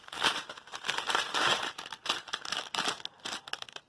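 Small clear plastic bags of diamond-painting drills crinkling as they are handled and sorted by hand, in irregular bursts of crackle.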